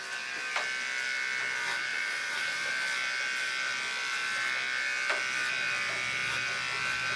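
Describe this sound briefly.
Andis Endurance detachable-blade dog clipper running with a steady buzz as it is worked through a dog's coat.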